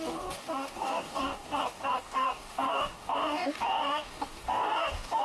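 A flock of laying hens clucking, first a quick run of short clucks, then longer drawn-out calls.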